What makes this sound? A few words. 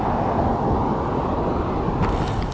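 traffic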